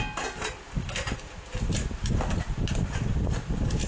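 Stainless steel pots, plates and a ladle knocking and clinking together as they are handled, in an irregular string of sharp metallic clanks.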